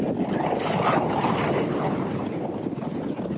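Bass boat with a Mercury 300R four-stroke outboard running at high speed: a steady rush of wind, water and motor on an onboard microphone. It swells louder about half a second in and eases after.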